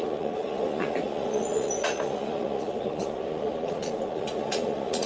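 Light metallic clinks of blacksmith tongs and a hot steel hammer head on a steel bolster plate, with one sharper ringing clink about one and a half seconds in. A steady background hum runs under it.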